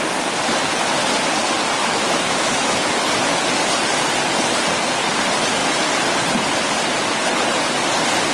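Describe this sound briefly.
Loud, steady rush of whitewater pouring through a river rapid, an even roar of churning water.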